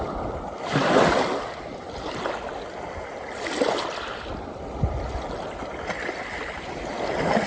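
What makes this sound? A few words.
waves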